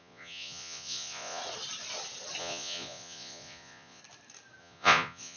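Water running from a kitchen tap into the sink for about four seconds, then a sharp knock a little after four and a half seconds in, followed by a few small clicks.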